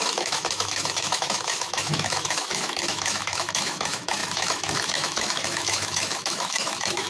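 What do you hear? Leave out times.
A hand utensil beating egg, sugar and oil in a plastic mixing bowl.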